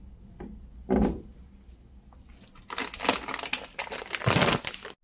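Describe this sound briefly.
Three short knocks.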